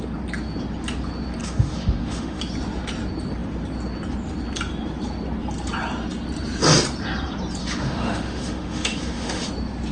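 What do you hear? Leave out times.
People chewing mouthfuls of momos, with soft clicks of eating over a steady low hum. There are a few brief louder noises.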